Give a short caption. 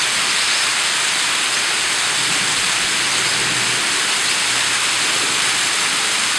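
Tall waterfall running with little water, thin streams falling down a bare rock face with a steady hiss.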